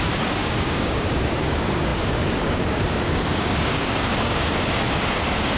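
Waterfall: river water pouring over rock ledges in white water, a loud, steady rush.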